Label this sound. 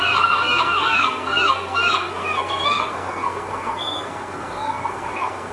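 gull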